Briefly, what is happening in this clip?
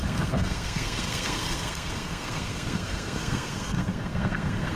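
Wind buffeting the microphone over small waves washing across shoreline rocks: a steady rumbling rush with a few faint knocks.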